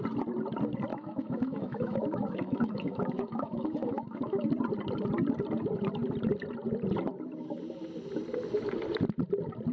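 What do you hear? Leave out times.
Water gurgling and bubbling with a dense crackle, heard through a camera held underwater, breaking off briefly a few times.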